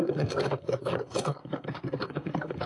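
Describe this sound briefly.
Irregular metal clicks, taps and scrapes as a chrome basin bottle trap is gripped with a wrench and unscrewed by hand over a plastic bucket.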